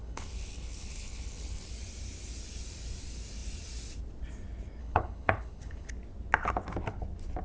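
Continuous-mist setting spray bottle releasing one long, steady hiss of fine mist for about four seconds, starting just under half a second in. A few light knocks follow near the end.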